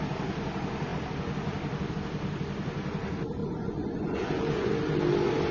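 Mixed road traffic passing: a steady rumble of car, minivan, motorcycle and diesel coach-bus engines with tyre noise.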